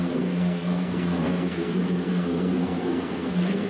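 A man chanting a recitation into a microphone, holding long drawn-out notes at a nearly steady pitch with short breaks between them.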